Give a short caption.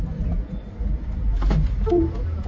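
Cables being handled and plugged into the rear ports of an all-in-one PC: scattered clicks and knocks of connectors over a steady low rumble.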